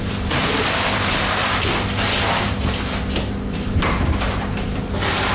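Household handling noises in a kitchen: footsteps, things moved about on a counter with a few light knocks, and a cupboard door being opened near the end. A faint low hum runs underneath.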